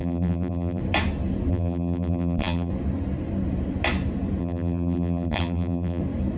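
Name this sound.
metronome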